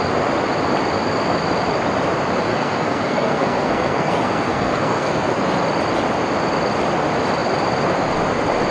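Steady rushing of flowing stream water, with a high, steady insect drone above it. Near the end the rushing drops away and short high chirps and clicks take over.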